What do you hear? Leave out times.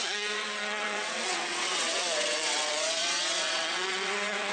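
A pack of classic 50cc two-stroke motocross bikes racing, their high-pitched engines revving over one another. The pitch keeps rising and falling as riders open and close the throttle over the jumps.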